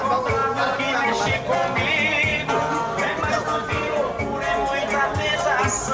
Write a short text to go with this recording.
Feira, Vendedor de cd's toca arrocha no seu carrinho de som. Market place, CD salesman plays arrocha in your sound car.